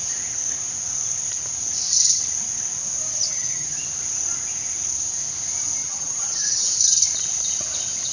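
Steady, high-pitched drone of insects in the trees, swelling briefly louder about two seconds in and again around seven seconds.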